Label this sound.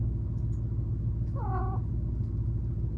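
cat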